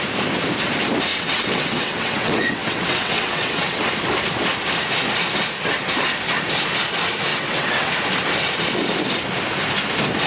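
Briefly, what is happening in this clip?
Loaded-length string of coal hopper cars of a unit coal train rolling past: a steady, loud rumble and rattle of steel wheels on the rails, with a continuous clickety-clack over the rail joints.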